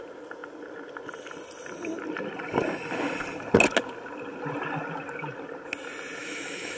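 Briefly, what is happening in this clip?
Underwater ambience picked up through a dive camera's housing: a steady low rush with crackling.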